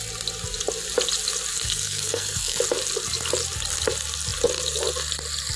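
Chopped onions sizzling in hot oil in a metal pot, stirred with a wooden spatula that knocks and scrapes against the pot again and again.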